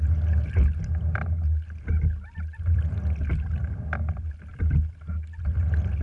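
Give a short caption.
Sculling in a cedar-framed, cloth-covered rowing wherry with a sliding seat: repeated knocks and clicks from the oars in their oarlocks and the rig, over water washing along the hull and a steady low rumble.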